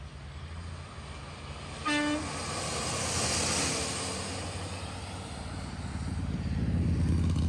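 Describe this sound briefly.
Semi-trucks passing close by on the highway.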